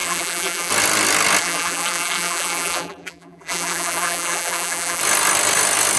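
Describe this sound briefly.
Battery impact wrench hammering on a seized motor-mount nut.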